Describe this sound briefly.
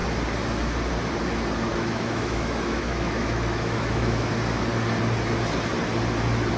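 Steady low rumble and hum of an electric train, with a few constant hum tones and no change in level.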